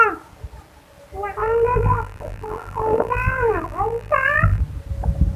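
A child's high-pitched voice making drawn-out, wavering whining cries, several in a row, with a short pause about half a second in.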